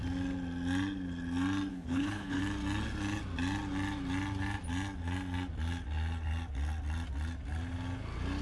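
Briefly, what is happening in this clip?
Off-road 4x4 engine revving hard in quick repeated throttle pulses.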